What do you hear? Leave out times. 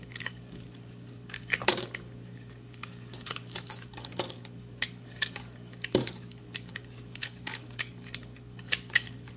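Utility-knife blade shaving and cutting a block of dry, crumbly recycled soap: a fast, irregular run of small crunches and crackles as chips break away, thicker in a few stretches of denser scraping.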